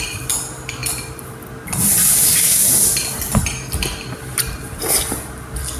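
Light clinks and taps of tableware at a table, a few sharp ones spread through, with a loud hissing rush lasting about a second starting about one and a half seconds in.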